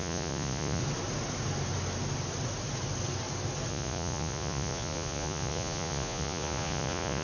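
Steady hiss of a fountain's water jet splashing into its basin, mixed with the low hum of passing road traffic, a motorcycle and pickup trucks.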